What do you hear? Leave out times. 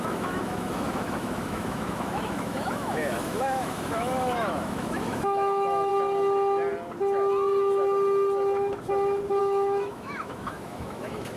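Ride-on park train's horn sounding a single steady note in a long, long, short, long pattern.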